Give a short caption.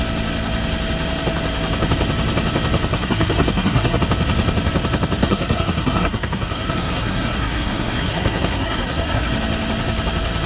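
Military helicopter in flight, heard from inside the cabin with the side door open: the rotor's steady beat under a constant turbine whine and rushing air.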